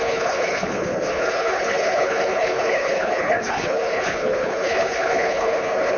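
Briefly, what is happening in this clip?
Steam whistle of Sierra Railway No. 28, a Baldwin 2-8-0 steam locomotive, sounding four long blasts, each sliding into pitch as it opens, over the steady rush of the moving train.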